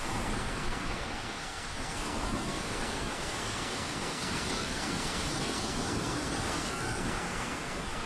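Ocean surf breaking and washing up the beach in a steady wash of noise, with wind rumbling on the microphone. A faint short tone rises and falls about four and a half seconds in.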